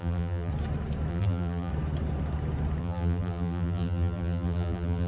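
Large passenger ship's diesel engines running with a steady low drone, a few faint clicks over it.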